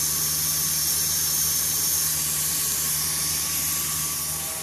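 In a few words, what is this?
boiling water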